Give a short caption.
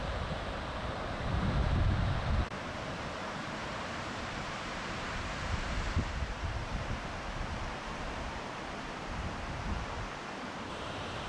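Cascata del Salto waterfall: a steady rush of falling water.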